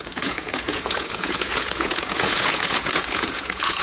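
Crinkling of a chip bag being handled, an irregular crackle with louder rustling around the middle and again near the end.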